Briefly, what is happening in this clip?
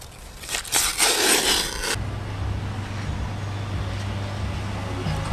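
Casing being peeled by hand off a smoked sausage, a crinkly scraping and rustling with many small crackles.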